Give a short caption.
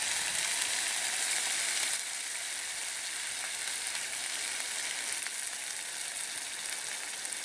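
Ají amarillo and ají mirasol frying in hot oil in a pan, a steady loud sizzle that gradually eases over the later part.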